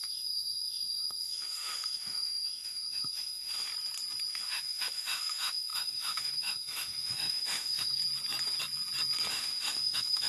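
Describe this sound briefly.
Insects droning steadily on one high pitch, with many small clicks and scrapes throughout.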